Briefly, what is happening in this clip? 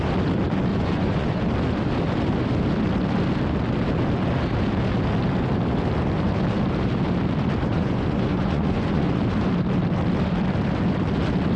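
Kawasaki Ninja motorcycle riding at a steady speed: loud, unbroken wind rush on the bike-mounted microphone with a steady engine hum underneath.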